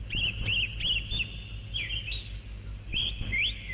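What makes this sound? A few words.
bird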